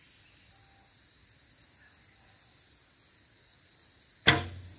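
Recurve bow shot: a single sharp snap of the bowstring about four and a half seconds in as the arrow is released. A steady high insect buzz from crickets runs underneath.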